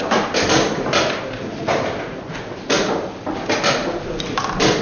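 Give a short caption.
Wooden chess pieces clacking down on the board and chess clock buttons being pressed in quick alternation during a blitz game, as short sharp clicks throughout, over indistinct background voices.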